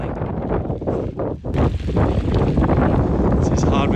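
Strong wind buffeting the microphone while riding a bicycle, a dense low rumble with a brief lull about one and a half seconds in.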